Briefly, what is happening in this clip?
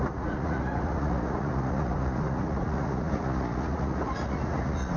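A 600 mm narrow-gauge forest railway train running, heard from an open passenger car: a steady rumble and rattle of wheels on the rails.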